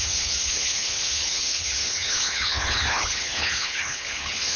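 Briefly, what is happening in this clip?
Steam jet gun of a diesel-heated steam cleaner blowing a steady hiss of steam. Underneath runs a low, uneven putt-putt, which comes from steam with a high moisture content, not from unstable running.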